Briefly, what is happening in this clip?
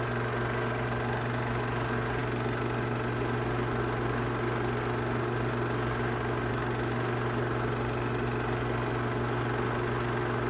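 Film projector running steadily: an even mechanical whir with a constant low hum, unchanging throughout.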